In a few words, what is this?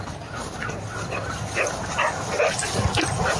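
dog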